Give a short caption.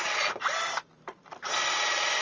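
Handheld electric drill running in three stretches with short pauses between, boring a countersunk screw hole down into a pine shelf board.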